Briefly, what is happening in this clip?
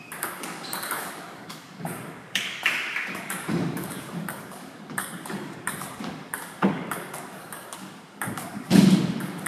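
Table tennis rallies: the ball clicking sharply and quickly back and forth off the bats and the table, in quick runs of hits broken by pauses between points.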